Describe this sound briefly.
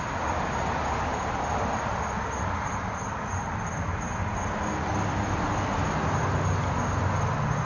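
Crickets trilling steadily in a continuous high pulsed tone over a low rumble.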